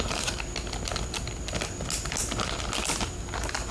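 Plastic bait packets crinkling and crackling as a hand shuffles through them on a table, with irregular small clicks and rustles.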